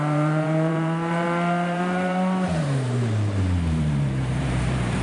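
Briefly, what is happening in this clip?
Turbocharged FA20 flat-four of a Scion FR-S with a Greddy turbo kit, making a pull under load on a hub dyno.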